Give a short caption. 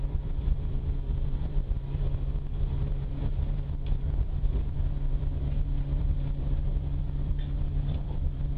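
Electric train running at speed, heard from inside the passenger car: a steady deep rumble from the running gear with a constant low hum over it.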